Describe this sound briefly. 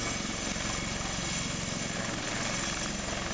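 Westland Lynx helicopter running loud and steady: rotor blades and its twin Rolls-Royce Gem turboshaft engines as it hovers and manoeuvres low.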